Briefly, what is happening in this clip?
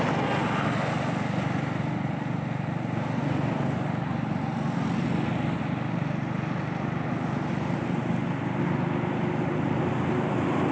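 Steady engine and road noise from a vehicle moving along a wet road.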